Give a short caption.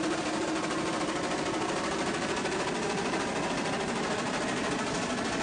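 Steam tractor running under load on its drive belt, with a rapid, steady beat.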